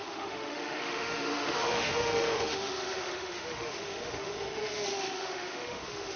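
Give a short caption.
Late model stock car V8 engine noise at racing speed.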